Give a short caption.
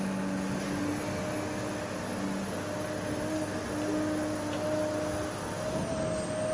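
Large hydraulic demolition excavator running steadily, its diesel engine and hydraulics giving a constant drone with a held tone.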